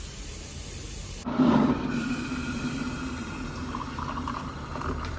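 Scrambled eggs and ham sizzling in a frying pan with a steady hiss, then, about a second in, water poured from a kettle into a ceramic mug: a splash as the stream hits, then a steady filling sound.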